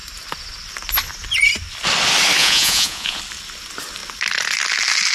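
Water turned on at a yard hydrant, rushing into an expandable garden hose as it starts to fill. There is a hiss about two seconds in, then a louder, sputtering hiss near the end.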